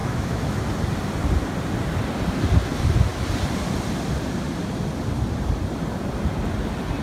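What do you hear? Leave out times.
Wind buffeting the microphone of a sail cart riding along the beach, over the steady wash of surf breaking on the shore.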